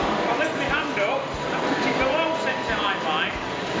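Crowd chatter over a wood lathe running, with a gouge cutting a spinning wooden disc blank.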